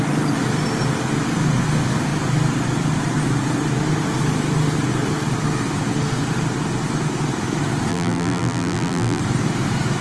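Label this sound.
traffic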